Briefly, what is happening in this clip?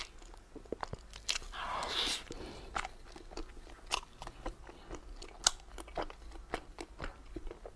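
Close-miked mouth sounds of eating soft cream-filled mochi.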